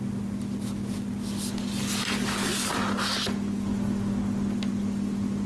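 Sheets of paper rustling as they are handled on a desk, with two sharp clicks in the middle, over a steady low hum.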